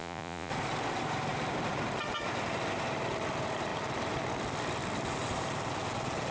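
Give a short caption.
Steady rush of wind on the microphone and road noise from a group of road bicycles riding at speed.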